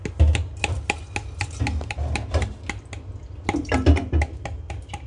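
Chopped raw chicken pieces being stirred and tossed with seasoning in a stainless steel mixing bowl, with irregular clicks and knocks against the metal bowl.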